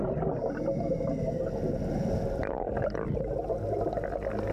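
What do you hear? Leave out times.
Muffled underwater sound picked up through a dive camera's housing: a dense, steady gurgling rumble with a low hum beneath it.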